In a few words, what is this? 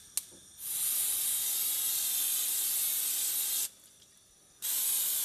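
gas stove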